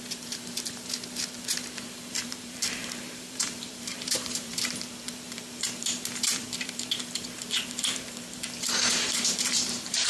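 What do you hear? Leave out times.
Baby gray squirrel suckling from a feeding nipple: many small wet clicks and smacks at an uneven pace.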